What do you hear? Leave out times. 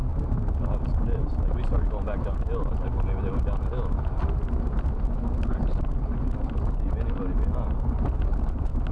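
Jeep driving slowly over a muddy dirt trail, a steady low engine and road rumble heard from inside the cabin, with people talking over it.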